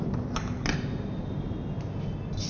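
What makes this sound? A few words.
frying oil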